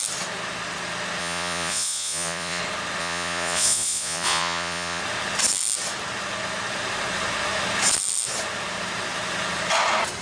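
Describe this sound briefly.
Exhaust of a 2000 Honda Odyssey's 3.5-litre V6 idling as a steady low hum and rush, heard from beneath the car, running quietly on its freshly patch-welded muffler and catalytic converter joint while the welds are checked for leaks.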